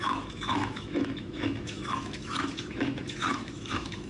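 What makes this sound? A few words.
ice chewing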